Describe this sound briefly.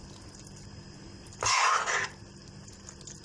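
Spoon stirring chunky eggplant, pepper and tomato sauce in a large aluminium pot.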